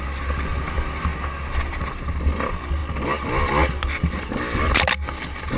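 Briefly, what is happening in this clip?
KTM 85cc two-stroke dirt bike engine revving up and down over and over as the rider works the throttle and gears, with wind rumble on the microphone.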